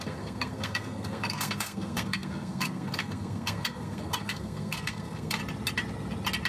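Repeated sharp metallic clicks and clinks of a large open-end spanner turning the nut on a threaded compressing tool set in a truck clutch pressure plate, about two or three a second at an uneven pace, over a steady low hum.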